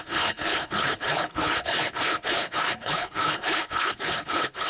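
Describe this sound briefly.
Hand saw cutting through a wooden pole in steady, even back-and-forth strokes.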